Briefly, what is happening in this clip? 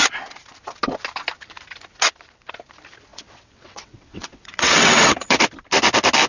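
Cordless drill boring pilot holes in timber.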